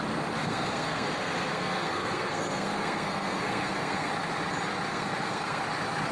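Medium-duty truck engine running steadily as the truck moves slowly forward along the street, hauling a large cut tree on its bed.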